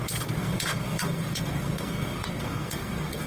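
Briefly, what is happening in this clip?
A metal spatula clanks and scrapes against a large metal wok as noodles are stirred and tossed.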